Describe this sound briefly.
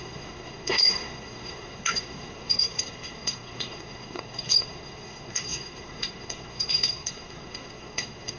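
Irregular sharp metallic clicks and clinks of a hex key working in the cylinder bolts of a 23cc two-stroke engine as the bolts are tightened a little at a time.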